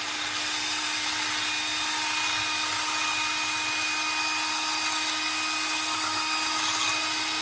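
Electric hand mixer running steadily, its beaters whipping cream.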